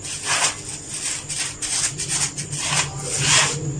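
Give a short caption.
Steel spoon pressing and scraping chicken mince into a metal ring mould lined with plastic wrap: soft scrapes and plastic rustles.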